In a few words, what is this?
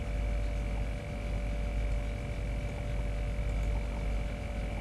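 background hum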